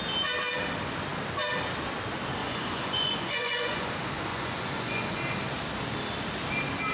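Vehicle horns honking in city traffic: three short honks in the first four seconds, the last one the longest, over a steady hum of traffic.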